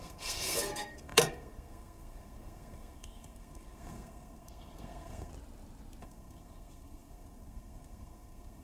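Metal pizza peel scraping across the oven's baking stone as it is drawn out, ending in one sharp clank about one and a half seconds in. After that only faint outdoor background with an occasional small tick.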